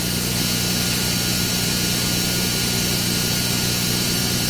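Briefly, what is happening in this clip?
Steady electrical hum with a constant hiss underneath, unchanging throughout: the noise floor of a remote cam's audio feed, with no bird calls heard.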